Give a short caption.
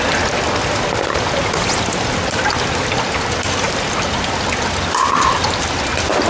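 Plastic pickleball bounced a few times on a wet court before the serve.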